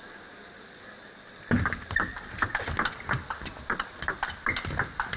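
Table tennis rally: after a quiet moment the ball starts clicking sharply off the bats and the table about one and a half seconds in, several hits a second, over the murmur of the arena.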